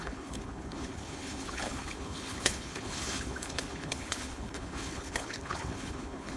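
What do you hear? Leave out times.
Water sloshing around a person's legs as he wades slowly into a shallow muddy creek, with scattered short splashes and clicks.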